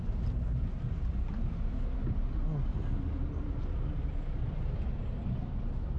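A bus engine idling, a steady low rumble, with city traffic around it.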